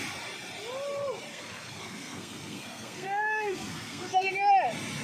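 Dam water rushing forcefully out of an open sluice gate and down the spillway, a steady roar of water. People's voices call out over it a few times.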